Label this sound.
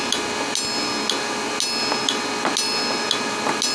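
relay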